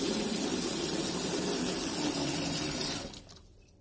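Kitchen tap running hard into a stainless steel sink that is partly filled, the stream splashing into the pooled water. The flow stops suddenly about three seconds in as the tap is turned off.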